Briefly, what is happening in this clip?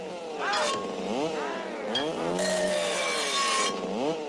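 Chainsaws revving up and falling back again and again in quick succession.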